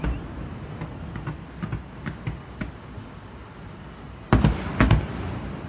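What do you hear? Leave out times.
Aerial firework shells bursting.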